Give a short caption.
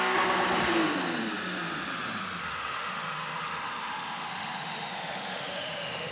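Porsche 997 911 Carrera flat-six engine making a wide-open-throttle pull on a chassis dyno.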